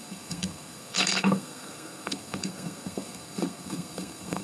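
Small screws being undone with a screwdriver from the plastic front plate of an air pump: light clicks and scrapes, with one louder clatter about a second in.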